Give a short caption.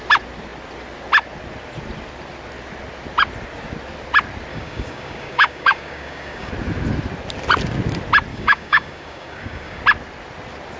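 Male common blackbird giving short, sharp chuck calls, about sixteen in all, some single and some in quick runs of two to four.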